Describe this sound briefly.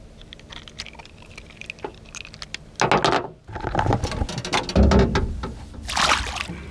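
Sharp knocks and rattles of handling on a boat.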